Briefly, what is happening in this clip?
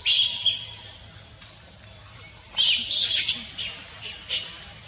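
Wild birds calling.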